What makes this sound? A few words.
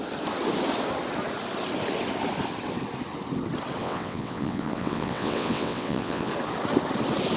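sea waves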